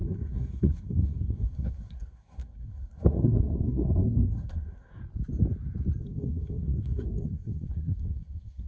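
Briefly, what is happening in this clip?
Wind rumbling on the microphone, with footsteps and the clack of trekking poles on rock.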